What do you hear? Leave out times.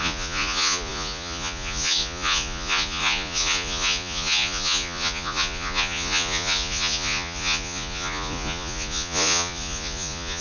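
Jack Russell terrier chewing and biting a raw pig's trotter.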